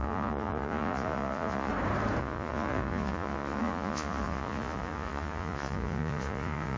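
Road traffic: a car's engine and tyre noise steadily fading as it moves away. Faint footsteps tick on the pavement.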